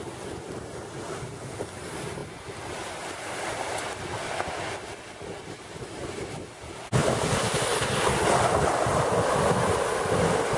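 Floodwater gushing and splashing out of a breached stormwater catch basin and spilling over its stone-block wall, the basin overwhelmed by flash-flood runoff. The rush turns suddenly much louder about seven seconds in. Wind buffets the microphone throughout.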